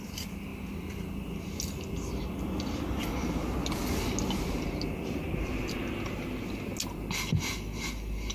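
Low, steady rumble inside a car that swells gently through the middle and eases off, with faint chewing of a spoonful of ice cream and a few small clicks in the last couple of seconds.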